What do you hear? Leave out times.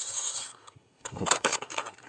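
Small electric motor and gear drivetrain of a 1/18 mini crawler whining in stop-start bursts as it climbs rock, the throttle worked on and off.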